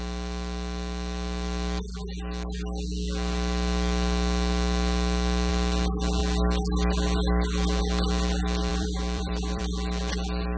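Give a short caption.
Loud, steady electrical mains hum with a stack of overtones, swelling slightly in level now and then.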